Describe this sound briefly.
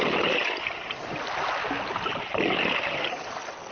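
Scuba divers breathing through their regulators, heard underwater.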